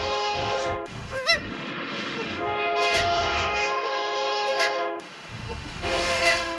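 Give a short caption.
Diesel locomotive horn blowing long blasts.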